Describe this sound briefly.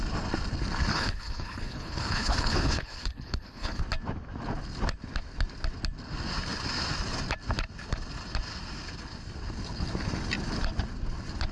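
Wind rushing over the microphone and skis sliding over packed snow during a downhill run.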